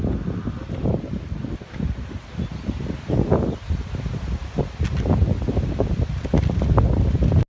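Strong, gusty wind buffeting the microphone: a steady low rumble with irregular louder gusts.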